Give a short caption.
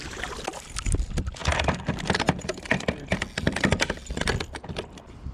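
A hooked rainbow trout being landed at a kayak, thrashing and splashing.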